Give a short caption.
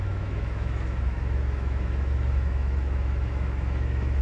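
Yamaha RMAX 1000's parallel-twin engine heard from inside the cab, a steady low drone as engine braking holds the side-by-side back at a walking pace on a steep rocky descent in high range.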